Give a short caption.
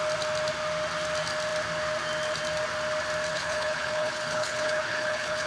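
HO-scale model train rolling along the track: fast, regular clicking of wheels over the rails with a steady high whine from the running train.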